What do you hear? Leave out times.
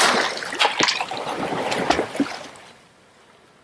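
Water lapping and splashing against a boat's hull in three swells.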